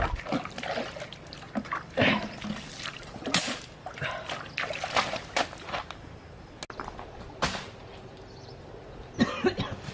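Irregular splashes and trickling of shallow muddy water as someone wades and works in it.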